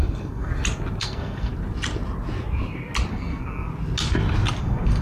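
Someone eating: scattered light clicks and taps of a fork and spoon against a ceramic plate, with chewing.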